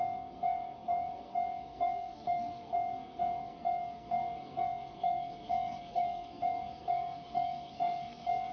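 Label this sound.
level crossing bell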